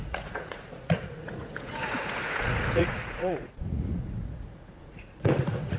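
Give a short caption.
Table tennis ball clicking off rackets and bouncing on the table through a rally.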